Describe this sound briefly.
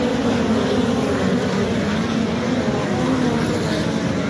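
Several speedway race cars lapping a dirt oval, their engines making a loud, continuous drone whose pitch wavers as they go around.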